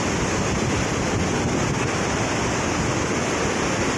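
Steady rushing of the Teesta river through the gorge below a high suspension bridge, a continuous even roar of water.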